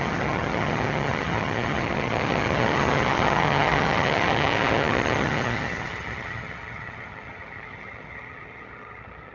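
Shinkansen bullet trains passing at high speed on an elevated viaduct: a steady rushing noise of wheels and air, loudest about four seconds in, then fading away as the trains recede.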